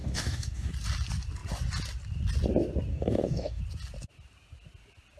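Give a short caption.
Footsteps crunching through dry leaves and wood chips, with wind rumbling on the microphone.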